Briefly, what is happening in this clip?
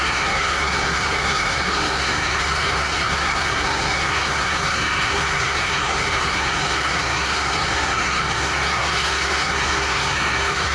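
Case IH Magnum 310 tractor's six-cylinder diesel engine running steadily while the tractor drives along, heard close to its vertical exhaust stack, with a thin whine above the engine note.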